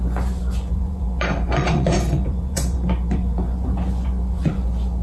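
A spatula scraping and clinking against a stand mixer's paddle and steel bowl over a low steady hum, with scattered short clicks, then one sharp clunk near the end.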